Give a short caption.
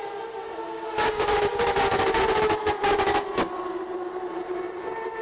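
Turismo Carretera race cars' engines running at high revs, a steady high-pitched drone that sags slowly in pitch.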